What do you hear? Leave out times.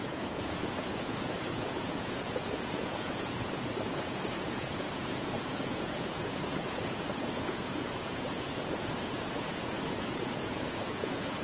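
Muddy runoff water rushing steadily down a small cascade over rock and earth close by.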